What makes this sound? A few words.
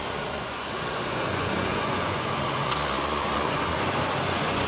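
baggage cart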